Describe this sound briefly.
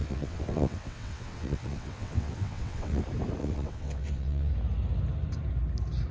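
Wind rumbling on the microphone.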